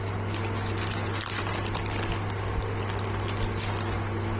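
An alcohol prep pad sachet crinkling and rustling in the fingers as it is handled and opened: a run of short, irregular crackles, loudest about one and a half seconds in. A steady low hum runs underneath.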